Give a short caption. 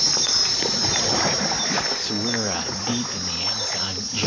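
Night-time Amazon jungle insect chorus: a steady high buzzing and trilling of crickets and other insects.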